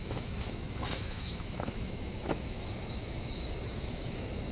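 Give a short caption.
Small birds chirping over and over in short, arched calls.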